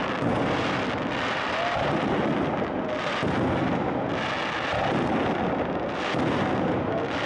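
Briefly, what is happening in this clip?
Fireworks display.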